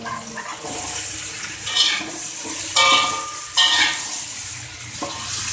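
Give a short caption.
Metal spatula scraping and knocking against a metal wok, in quick irregular strikes with a brief metallic ring, while onion rings stir-fry over a steady sizzle of hot oil.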